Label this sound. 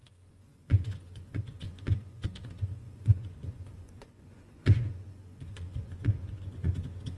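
computer keyboard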